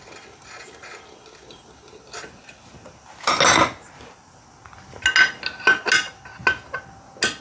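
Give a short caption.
Metal clinks and clatter of hand tools working the 8 mm nuts that hold a plate on a Hero HF Deluxe motorcycle engine's clutch side as they are tightened.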